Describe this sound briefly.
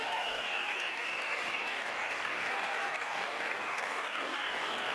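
Audience applauding steadily throughout, with scattered shouts and high whistles from the crowd.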